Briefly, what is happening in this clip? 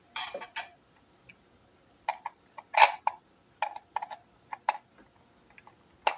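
Small plastic and metal parts of a toy chassis clicking and tapping as they are handled and fitted together by hand, in irregular bursts with pauses between them.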